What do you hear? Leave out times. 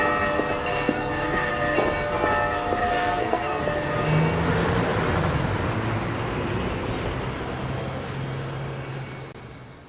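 Several bells ringing together, struck over and over so that their many tones overlap.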